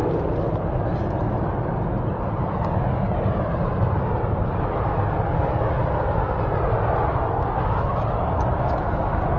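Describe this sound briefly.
An airplane passing overhead: a steady drone with a rushing sound that slowly sweeps in pitch as it goes over.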